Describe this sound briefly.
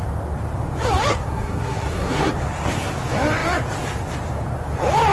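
Zipper on a Helikon-Tex Swagman Roll's nylon shell being zipped closed in four short pulls, the last the loudest.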